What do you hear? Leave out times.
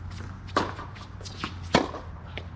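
Tennis rally on a hard court: the sharp pops of racket strings striking the ball, with quieter ball bounces and footsteps in between.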